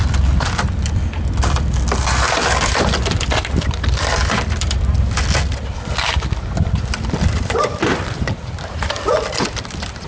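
Hand tool scraping and clicking against the quarter-window frame of a 2007 Toyota Tacoma as the old quarter glass is worked out: irregular scrapes with a few sharp clicks, the loudest about three, eight and nine and a half seconds in.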